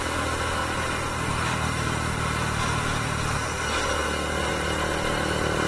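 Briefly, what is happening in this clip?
Motorcycle engine running steadily while riding, heard from on board the bike.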